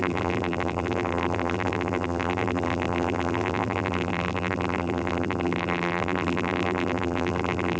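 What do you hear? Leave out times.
Cabin drone of a Bombardier Dash 8 Q400 turboprop, heard beside the propeller: a steady deep propeller hum with a higher tone that swells and fades, over a constant rush of air and engine noise.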